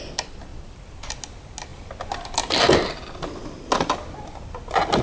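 Scattered light clicks and taps as a clear plastic gift box holding a ceramic piggy bank is handled and turned by hand, with a slightly louder knock about three seconds in.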